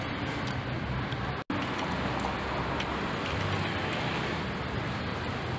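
Water splashing into a plastic basin, then, after an abrupt cut to silence for an instant, steady street traffic noise.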